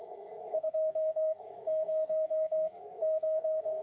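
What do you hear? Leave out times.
Morse code (CW) on the 28 MHz amateur band, heard from a Yaesu HF transceiver's speaker: a steady mid-pitched beep keyed on and off in dots and dashes over constant receiver hiss.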